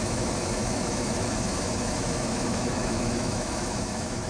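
Hot air balloon's propane burner firing in a loud, steady blast.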